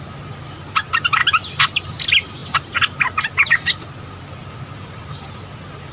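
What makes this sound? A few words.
bulbul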